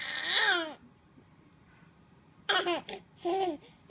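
Nine-month-old baby babbling in high-pitched vocal outbursts: one of about a second that falls in pitch, then after a pause three shorter ones near the end.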